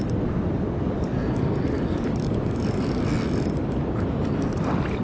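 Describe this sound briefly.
Steady rushing noise of river water below a hydroelectric dam, mixed with wind on the microphone, with faint light clicks through it.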